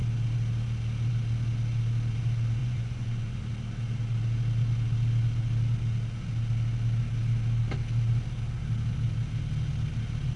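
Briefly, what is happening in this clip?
Truck's diesel engine running steadily at low revs during slow manoeuvring, a low rumble heard from inside the cab, with a few brief faint clicks.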